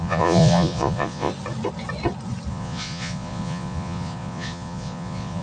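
Egg frying in oil in a nonstick pan, sizzling steadily, while a silicone spatula scrapes and chops at it. There is a quick run of scraping taps in the first two seconds, then mostly the steady sizzle.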